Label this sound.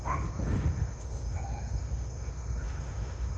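insects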